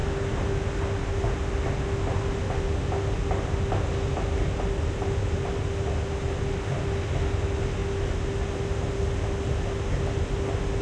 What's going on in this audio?
Fortunately I don't live nearby, but not far from home there is a factory that manufactures motorhomes, that's the atmosphere, made of machines, hammer noise blowers and all kinds of activity.
factory, tunnel